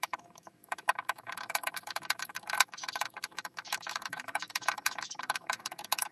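Wood screw being driven by hand into a softwood block with the Phillips screwdriver bit of a Leatherman Surge multitool: a fast, irregular stream of small clicks and creaks as the screw turns and the tool shifts in the hand.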